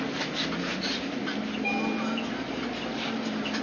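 City bus engine and drive heard from inside the bus, a drone that rises in pitch in the first two seconds as the bus pulls away and then holds steady, with light rattles and clicks from the cabin.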